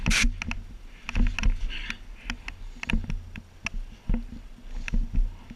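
Crunching and scuffing in deep snow with rustling clothing as a fallen snowboarder moves about, broken by irregular sharp knocks and a loud scuff about half a second in.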